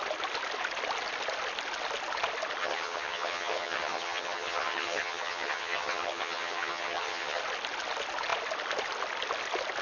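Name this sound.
water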